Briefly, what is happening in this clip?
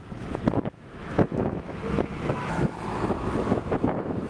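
Road traffic going past.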